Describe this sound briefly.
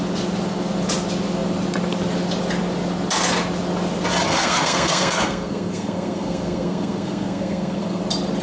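Kitchen crockery and pans being handled on a worktop: a few light clicks.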